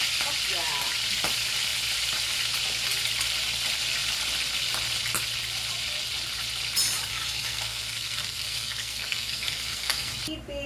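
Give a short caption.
Braised adobo chicken pieces frying in hot oil in a stainless steel pan.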